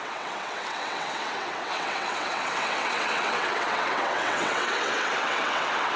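Tyne and Wear Metrocar electric train approaching at speed: its running noise of wheels on rail grows steadily louder, peaking about three and a half to four and a half seconds in.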